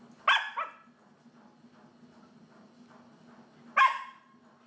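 Pet dog barking during rough play: a sharp double bark about half a second in, then a single loud bark about four seconds in.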